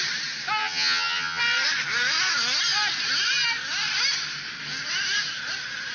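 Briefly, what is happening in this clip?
Several nitro RC buggy engines running at race speed, a high-pitched whine that keeps rising and falling as they rev and back off.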